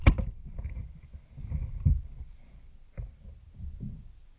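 Handling noise in a small paddled boat: low rumbling and bumping against the hull with several knocks, the sharpest one just under half a second in.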